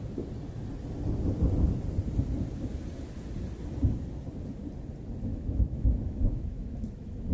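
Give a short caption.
Thunder from a thunderstorm.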